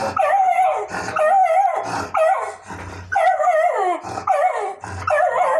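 Beagle baying: a run of about six loud, wavering howl-barks, each sliding down in pitch at its end, with short breaks between them.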